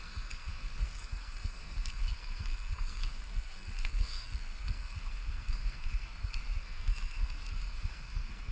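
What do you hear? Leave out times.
Wind buffeting the microphone of a camera on the handlebars of a moving Brompton folding bicycle: a steady, unsettled low rumble with tyre and road noise beneath it.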